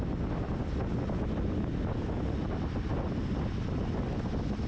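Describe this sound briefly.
Steady, heavy wind noise buffeting the microphone of a camera riding on a racing bicycle at race speed in a pack of cyclists.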